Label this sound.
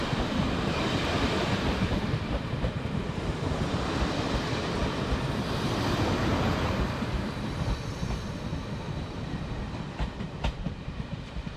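passenger train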